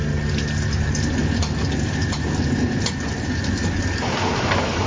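Water running from a tap into a small stainless-steel washbasin as hands are washed under it, splashing with small clicks.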